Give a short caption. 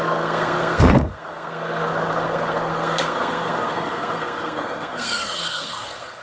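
Benchtop drilling machine's motor and spindle running with a steady hum.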